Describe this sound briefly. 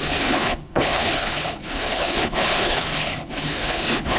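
Sanding block rubbed back and forth along a bare ebony fretboard with the frets pulled, sanding the board during a refret.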